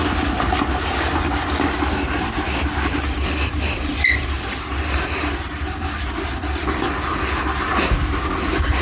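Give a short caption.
Scrub sponge rubbing and swishing against the wet porcelain inside a toilet bowl full of foamy cleaner.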